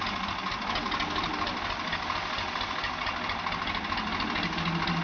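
Diesel farm tractor engine running steadily at low speed with a regular knocking throb, growing a little louder near the end as the tractor comes closer.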